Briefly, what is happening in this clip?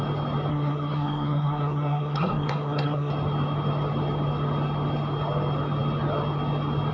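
Steady low drone of running kitchen machinery with a faint high whine. A few soft taps of hands patting dough patties on a steel table sound over it.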